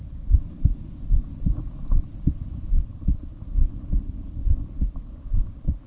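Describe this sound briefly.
A human heartbeat recorded close up: low thumps repeating in a steady, even rhythm, over a faint steady hum.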